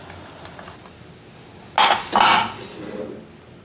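Aluminium pressure cooker lid being fitted onto the cooker: two sharp metal clanks about half a second apart, halfway through, with a short ring after each.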